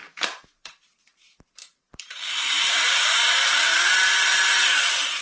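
A few sharp clicks and knocks, then a small cordless trim router's motor starts about two seconds in, spins up and runs steadily for about three seconds before winding down near the end.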